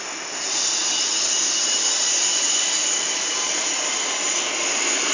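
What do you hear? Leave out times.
Long Island Rail Road M-9 electric train pulling out of a station.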